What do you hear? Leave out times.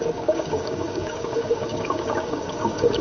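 Scuba regulator breathing heard underwater.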